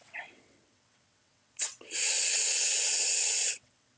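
A short click, then a man's breath of about a second and a half close to the microphone.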